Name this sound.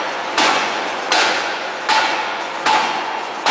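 forging hammer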